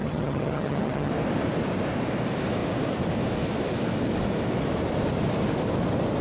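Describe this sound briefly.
Surf breaking and washing on a sandy beach, a steady rush mixed with wind on the microphone.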